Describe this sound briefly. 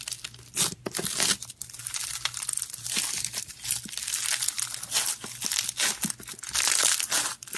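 Slime being squeezed and stretched by hand, a dense crinkling crackle from a fluffy slime.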